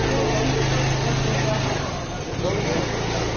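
Street noise with a vehicle engine idling close by: a steady low hum that breaks off briefly a little past halfway, then resumes. People are talking in the background.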